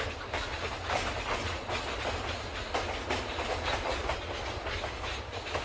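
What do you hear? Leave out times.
Open freight wagons of a steam-hauled train rolling past, their wheels clacking steadily and irregularly over the rail joints.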